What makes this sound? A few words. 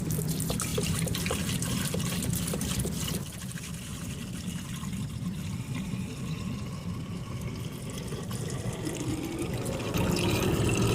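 pouring liquid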